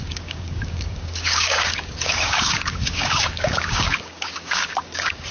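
Hands sloshing and splashing in a shallow puddle of muddy seawater, a run of short uneven splashes with the loudest about one and a half seconds in.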